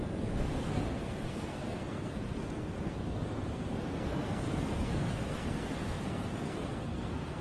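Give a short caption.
Steady loud rush of whitewater on a steep creek.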